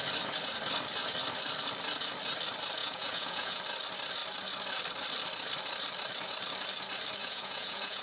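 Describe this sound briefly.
3D-printed plastic gear train with a 9-to-1 step-up, driven by hand levers, spinning the generator at high speed with a steady whirring clatter of plastic teeth.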